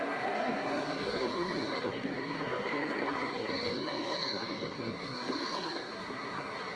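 Bombardier Flexity Berlin tram passing close by on grass-covered track: wheels running on the rails with steady high squealing tones that swell and fade. The sound drops away suddenly near the end, leaving quieter street noise.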